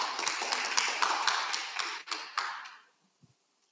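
Applause from a small audience: many overlapping hand claps, dying away about three seconds in.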